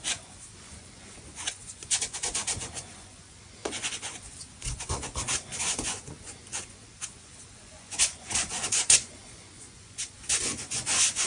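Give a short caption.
Soft pastel drawn and smudged with a fingertip on pastel paper.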